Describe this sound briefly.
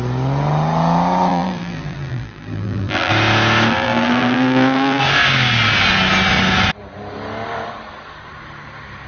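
A 2001 Porsche 911 (996) 3.4-litre flat-six breathing through custom stainless steel headers, an X-pipe, 200-cell cats and Fabspeed mufflers, revving and accelerating in a series of short clips. The pitch climbs and drops again and again, with sudden jumps where one clip cuts to the next.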